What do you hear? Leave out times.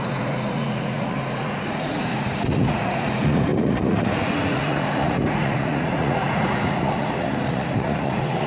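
Helicopter on a helipad running on the ground, a steady drone with an even hum.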